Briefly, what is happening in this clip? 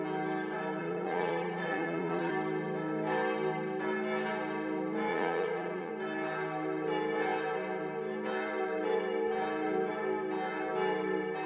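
Several church bells ringing together as a partial peal (Teilgeläut), their strokes overlapping in a steady, continuous mass of ringing tones.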